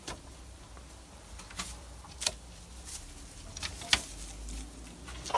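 Scattered light taps and clicks of a German Giant rabbit moving about on the wooden boards and hay of its hutch, over a low steady hum. Near the end a few short bird calls.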